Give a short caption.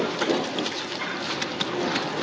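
Steady rain falling.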